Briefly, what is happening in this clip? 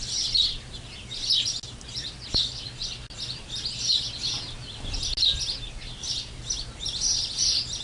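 Many small birds chirping continuously in quick, high notes, with an occasional longer call standing out.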